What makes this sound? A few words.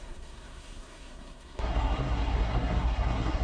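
bus tyre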